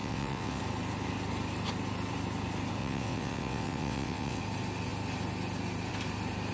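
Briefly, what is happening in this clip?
Motor-driven rotating drum roaster turning seeds over a gas burner flame.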